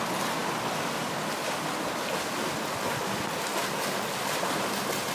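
River water running steadily, with a Chesapeake Bay retriever–springer spaniel cross splashing as it swims; the splashes come more often from about three and a half seconds in.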